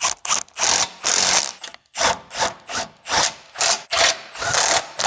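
Socket ratchet on a long extension clicking in repeated short strokes as it turns a bolt at the exhaust pipe flange.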